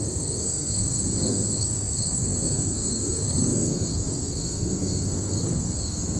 Queeny Park Fox Run Trail, St. Louis, Missouri, USA - Queeny Fox Run Trail
Missouri, United States, August 2022